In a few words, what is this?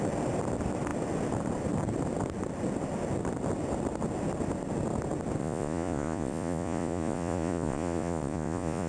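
train horn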